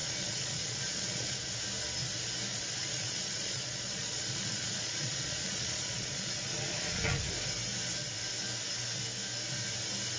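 Steady hiss over a low hum, with one short click about seven seconds in.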